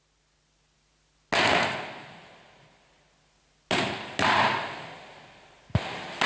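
Large card signs dropped one by one onto a stage floor: five sharp slaps, the first about a second in, then two close pairs, each dying away over about a second.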